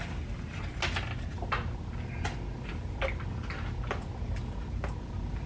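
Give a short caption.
Close-up biting and chewing of a fried chicken sandwich topped with crunchy Cheetos: many small crunches and wet mouth clicks.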